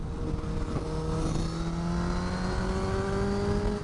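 Sport motorcycle engine running at highway speed, its pitch climbing slowly as it gains revs, with wind rushing over the helmet microphone.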